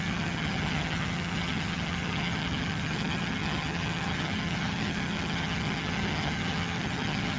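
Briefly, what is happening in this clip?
Powertrac Euro 60 tractor's diesel engine running steadily under load while pulling a disc harrow through the soil, at an even, unchanging pitch.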